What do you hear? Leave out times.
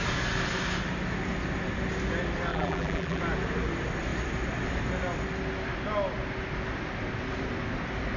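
Factory-floor machinery from robotic battery assembly lines: a steady hum with a constant drone.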